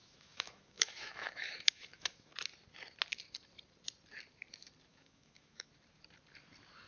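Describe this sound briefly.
Small wood campfire crackling.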